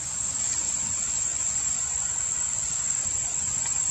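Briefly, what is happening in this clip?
Steady, high-pitched drone of insects in the trees, unbroken throughout, over a low rumble.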